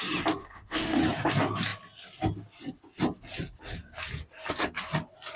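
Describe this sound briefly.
Scrubbing against the oily mesh filter of a kitchen chimney hood.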